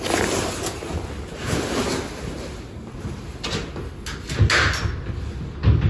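Scissors and cotton work gloves gathered up off a wooden table, with rustling and light knocks of handling and movement. A sharp clack, the loudest sound, comes just under four and a half seconds in.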